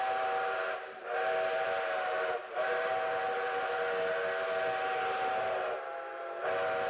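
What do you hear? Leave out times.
Chime steam whistles on steam locomotives 3254 and 2317, blown in long held blasts. Several tones sound together as a chord.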